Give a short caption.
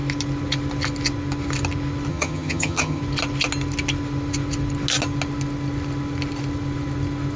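Two metal forks shredding boiled chicken breast in a bowl: faint scattered clicks and scrapes of metal against the bowl, busier in the later part.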